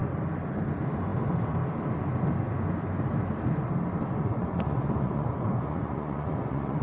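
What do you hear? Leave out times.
Steady road noise of a moving car heard from inside the cabin, a low rumble of tyres and engine.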